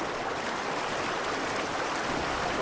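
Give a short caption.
Mountain river rushing over rocks and a small weir, a steady loud noise of running water.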